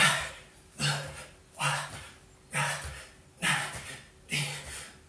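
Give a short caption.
A man breathing hard and fast during push-ups.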